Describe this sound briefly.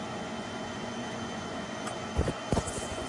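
Steady machine hum with a faint steady whine, typical of the suction and steam equipment at a stain-removal bench.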